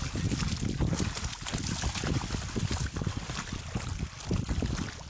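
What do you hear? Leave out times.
Wind buffeting the microphone in uneven low rumbling gusts, with faint splashing of shallow lake water.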